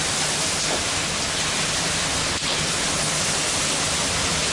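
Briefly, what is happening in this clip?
Heavy summer storm rain pouring down as a dense, steady hiss.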